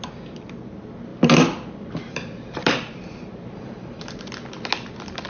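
Plastic bag of frozen avocado chunks crinkling as it is picked up and handled, with two loud rustles about one and a half and three seconds in, the first the loudest, then a run of small crackles and clicks near the end.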